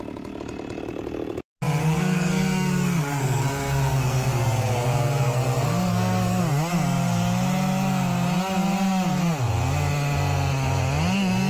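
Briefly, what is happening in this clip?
STIHL petrol chainsaw cutting into a thick tree trunk.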